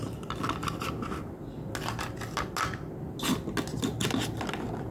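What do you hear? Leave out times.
Small plastic toy-kitchen pieces being handled: light clicks, taps and clatter as a toy spatula, toy food, a plate and a pot lid knock against a plastic pan and stove.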